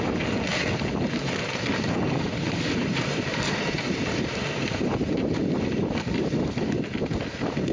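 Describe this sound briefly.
Wooden sled sliding fast over snow behind a running dog team: a steady, rough noise, with wind buffeting the microphone.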